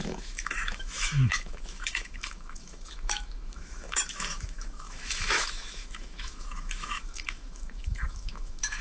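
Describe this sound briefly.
People eating a meal close to the microphone: chewing and biting.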